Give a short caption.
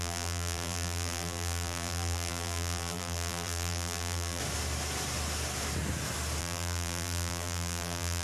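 Steady low throbbing drone of a river taxi boat's engine under way, with the rush of water along the hull and wind on the microphone.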